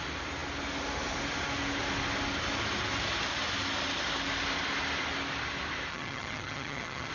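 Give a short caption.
Garbage truck's diesel engine running.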